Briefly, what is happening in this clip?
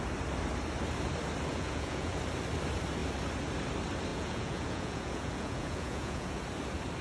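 River rapids: whitewater rushing steadily over and between boulders, loud and close.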